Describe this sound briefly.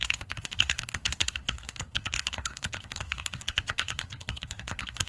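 Typing on a custom 60% mechanical keyboard: lubed Gateron Black Ink linear switches on a brass plate in a frosted acrylic Tofu case, with XDA keycaps.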